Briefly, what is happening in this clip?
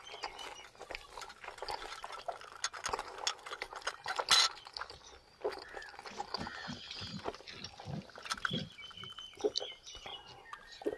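Close-up eating sounds: rice and meat curry mixed by hand on a banana leaf and chewed, a steady run of wet clicks and smacks.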